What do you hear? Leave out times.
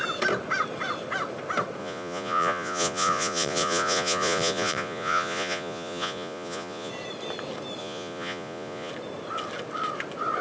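Crows cawing in repeated series, over scattered knocks and clicks from a kayak being handled on a sliding roof rack.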